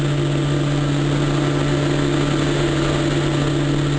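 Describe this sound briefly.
Steady, loud drone of the Short Skyvan's twin turboprop engines and propellers in flight, heard from inside the cabin with the rear door open, air noise mixed in.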